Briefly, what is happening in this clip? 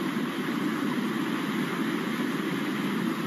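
Swollen, fast-flowing river rushing over rapids: a steady, even rush of water.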